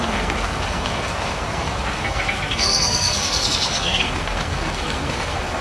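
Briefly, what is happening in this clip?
A steady hiss like rain or splashing water runs throughout.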